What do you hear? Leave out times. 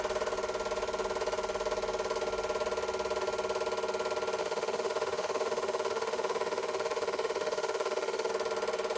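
Super 8 film projector running: a steady mechanical hum of several fixed tones over a faint hiss, unchanging throughout.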